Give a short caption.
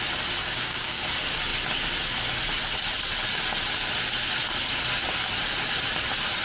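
Adobo-simmered chicken pieces frying in hot oil in a stainless steel wok: a steady sizzle, with a few faint clicks of metal tongs.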